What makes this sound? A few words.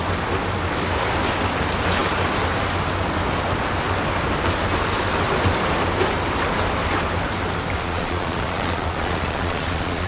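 waves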